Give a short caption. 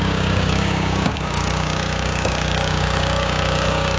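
Kohler SH265 6.5 hp single-cylinder engine running steadily under load, driving a pressure-washer pump, with the hiss of the spray from the wand.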